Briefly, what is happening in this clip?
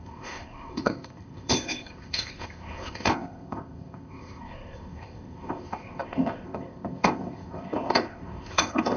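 Steel hand wrenches clinking and clicking against a large nut and bolt on a steel bracket as the nut is turned. The strikes are irregular.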